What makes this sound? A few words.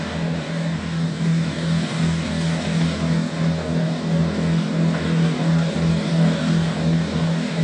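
boat engine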